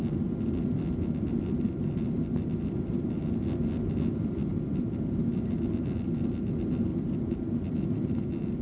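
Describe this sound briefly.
Jet engines at takeoff thrust and the rush of air, heard inside a Boeing 737's cabin during the takeoff run and climb-out: a steady, loud, low drone that does not change.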